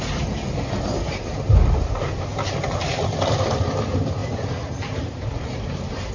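Steady low hum inside an Aoimori Railway electric train standing at a station platform, with light scattered clicks and one louder low thump about one and a half seconds in.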